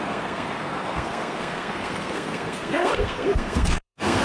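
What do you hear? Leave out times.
Mountain stream rushing, a steady hiss of water.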